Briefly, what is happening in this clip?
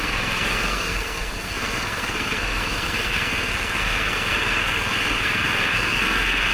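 Honda trail bike's engine running under way on a dirt track, with wind rushing over the helmet-mounted microphone.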